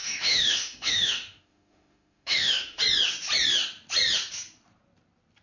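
Budgerigars squawking: two sharp calls at the start, then four more in quick succession about two seconds in, each a short cry that falls in pitch.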